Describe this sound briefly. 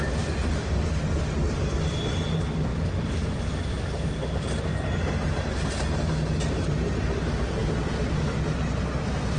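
Freight train of intermodal well cars and boxcars rolling past a grade crossing: a steady rumble of steel wheels on rail, heard from inside a car.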